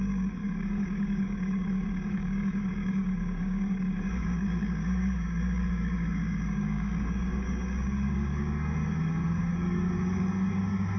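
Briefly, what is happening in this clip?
BMW S1000RR inline-four engine with an Akrapovic exhaust, heard from on board and running hard at high revs.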